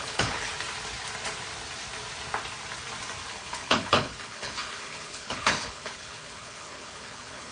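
Finely scraped bitter-gourd peel frying in oil in a pan, a steady sizzle, with a few scrapes and knocks of the stirring spoon against the pan.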